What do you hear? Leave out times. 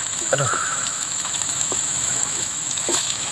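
Batter-coated salak (snake fruit) pieces deep-frying in hot oil in a wok, sizzling steadily, with sharp clicks of bamboo chopsticks turning them in the pan. A steady high-pitched tone runs over the sizzle.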